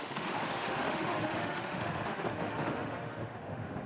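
Loud, continuous rumble of thunder.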